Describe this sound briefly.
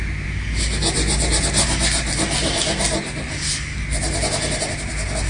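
Wax crayon rubbing back and forth on paper in quick, continuous coloring strokes: a steady, scratchy rasp.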